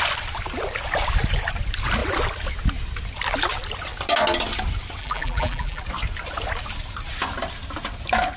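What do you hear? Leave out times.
Shallow pond water sloshing and splashing as a person wades through it pushing a large aluminium basin, with a handful of louder splashes scattered through.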